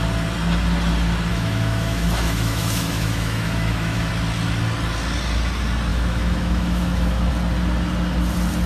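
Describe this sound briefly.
Excavator engine running steadily with a low drone.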